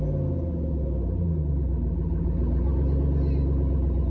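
Pickup truck engine running loudly, its pitch dropping and swelling again in the first second or so before holding at a steady idle.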